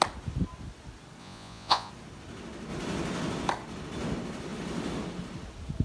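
Three sharp hand claps, evenly spaced about two seconds apart, as hands strike together while signing. Steady wind noise on the microphone runs under them, with low rumbles about half a second in and near the end.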